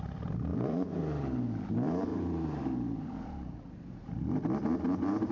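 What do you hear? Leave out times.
TechArt Magnum (tuned Porsche Cayenne) engine revved through its quad-tip exhaust. There are two quick blips of the throttle.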